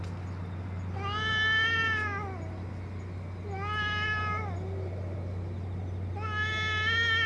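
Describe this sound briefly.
A cat meowing.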